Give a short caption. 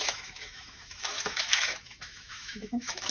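Crinkling and tearing of a small wrapper handled in gloved hands, in a string of short rustles.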